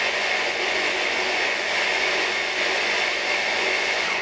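Electric hand blender with a chopper attachment running steadily, grinding roasted hazelnuts at the stage where they are still being pulverised into powder rather than paste. The motor stops near the end.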